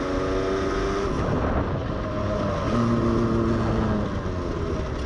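Aprilia 50cc two-stroke moped engine running under way on its quiet stock exhaust, with wind rush. The engine holds a steady note, changes pitch between about one and two and a half seconds in, then holds steady again.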